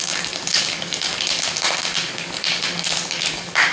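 Cumin seeds and black peppercorns sizzling in a spoonful of hot oil, with irregular crackling pops.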